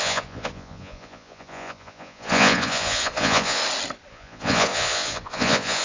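Two-stroke weed-whacker engine on a model boat being pull-started: about four short rasping pulls of the recoil starter with gaps between, the engine not yet running.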